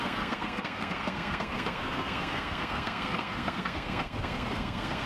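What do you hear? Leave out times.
Diesel locomotive hauling a train of coaches, its engine growing steadily louder as it draws near and passes. The coaches' wheels follow, running and clicking over the rail joints.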